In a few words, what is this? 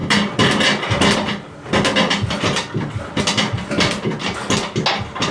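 knocking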